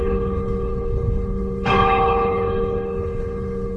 bad freienwalde/oder: uchtenhagenstraße - the city, the country & me: street ambience
mic in the window, street ambience, rustling leaves, church bells
the city, the country & me: january 4, 2015
Bad Freienwalde (Oder), Germany, 4 January 2015, 12:11